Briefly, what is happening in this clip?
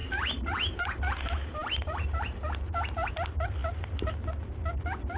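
Rapid high chirps come in repeating clusters over a steady low hum.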